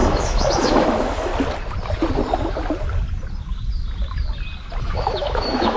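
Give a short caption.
Stream water running steadily, with a songbird singing short high chirping phrases several times.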